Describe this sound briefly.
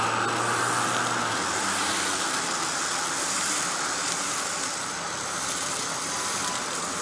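String trimmers (weed eaters) running at a distance, their engine note rising and falling as they rev while cutting tall grass, over a steady hiss.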